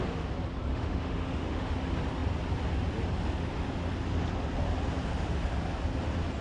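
An engine running steadily, a low rumble under wind noise on the microphone.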